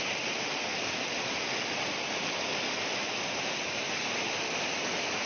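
Spring-fed mountain stream cascading over rocks: a steady rush of water.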